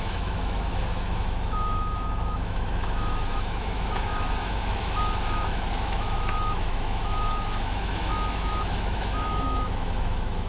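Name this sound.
shovel logger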